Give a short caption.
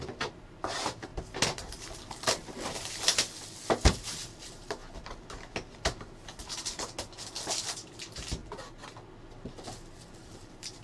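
A cardboard trading-card box being opened and its foil-wrapped packs handled on a table.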